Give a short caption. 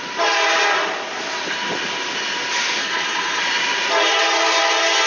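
Norfolk Southern GE D9-40CW diesel locomotive's multi-tone air horn sounding three blasts, long, short and long, as it approaches a road crossing.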